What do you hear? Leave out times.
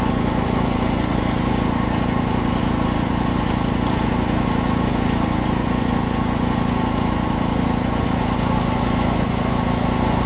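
Briggs & Stratton Vanguard engine on a Coleman Powermate PM 5000 portable generator running at a steady, unchanging speed, quiet for a generator.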